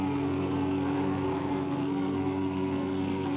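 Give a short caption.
Small engine of a John Deere riding lawn tractor running at a steady speed, with a low, even hum.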